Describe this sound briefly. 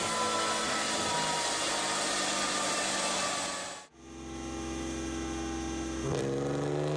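Supercharged BMW E46 330ci's 3.0-litre M54 inline-six making two full-throttle pulls on a chassis dyno.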